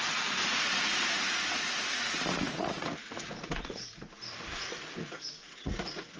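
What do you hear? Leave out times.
Fescue seed poured from a paper seed bag into plastic buckets.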